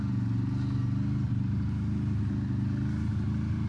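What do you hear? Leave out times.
CFMoto CForce ATV engine running under throttle.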